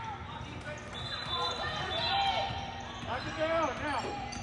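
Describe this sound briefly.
Basketballs bouncing on a hardwood court, with a mix of players' and spectators' voices echoing in a large gym.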